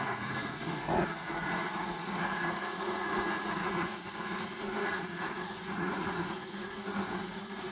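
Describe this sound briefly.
A vehicle's engine running steadily.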